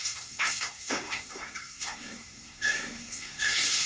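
Soft slaps and rustles of hands pressing and shaping a ball of wheat-flour paratha dough, in irregular strokes.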